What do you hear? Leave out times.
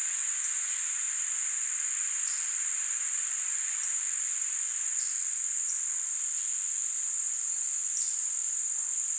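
Insects trilling in a steady, high-pitched chorus.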